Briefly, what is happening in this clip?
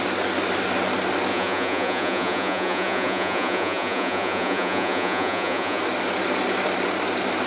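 Steady mechanical hum with an even hiss over it, unchanging throughout.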